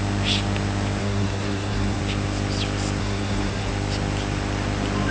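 Steady electrical hum from a microphone and sound system, with faint whispered prayer heard as scattered soft 's' hisses.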